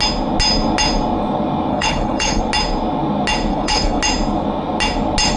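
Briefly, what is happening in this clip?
Hand hammer forging hot O1 tool steel on an anvil.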